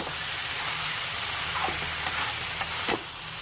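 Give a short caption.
Water spinach stems and potatoes frying over a high flame in a metal kadai: a steady sizzle, with the spatula knocking and scraping against the pan a few times as the curry is stirred.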